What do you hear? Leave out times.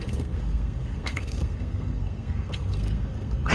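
A dog snapping and biting at water in a paddling pool, making wet smacking, squishing and dripping noises.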